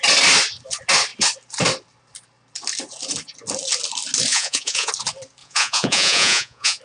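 Trading-card pack wrappers crinkling and tearing open in the hands, with cards rubbing and sliding against each other. Two louder ripping bursts come just under half a second in and again near the end.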